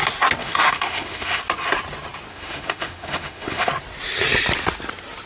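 Small clicks and rustles of a VCDS diagnostic cable being handled and plugged into an OBD-II connector, with one sharper click about one and a half seconds in.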